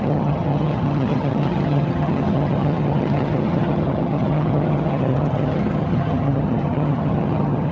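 Car engine running at a steady, unchanging pitch, an even drone with no revving.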